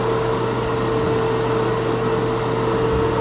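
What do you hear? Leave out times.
Steady background hum made of constant tones under an even hiss, like a running fan or ventilation unit.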